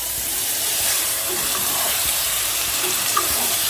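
Chicken chukka sizzling in a nonstick pan while a wooden spatula stirs and scrapes through it, the gravy reducing almost dry. There is one light tap about three and a half seconds in.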